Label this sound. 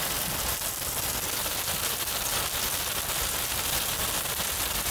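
rain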